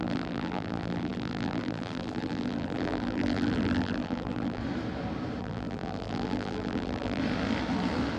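Several motocross bikes running on a dirt track, their engines revving up and down as they race past, louder about three and a half seconds in.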